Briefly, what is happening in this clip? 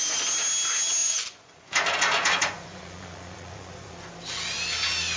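A power drill drilling.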